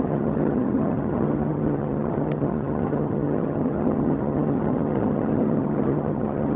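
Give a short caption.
Kawasaki KLR650 single-cylinder engine running at a steady cruise, with a constant rush of wind and road noise on the helmet-mounted camera's microphone over a faint engine hum.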